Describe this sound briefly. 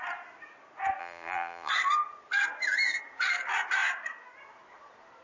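Dogs barking at a marmoset in bursts of several quick barks.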